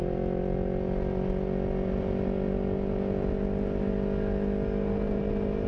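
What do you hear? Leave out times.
Yamaha R25's 250 cc parallel-twin engine running through an aftermarket 3Tech Racing Evolution exhaust while riding, at fairly steady revs. Its pitch shifts abruptly a few times as revs change.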